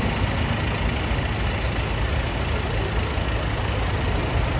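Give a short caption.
Fire engine's diesel engine idling steadily, a low hum under street background noise.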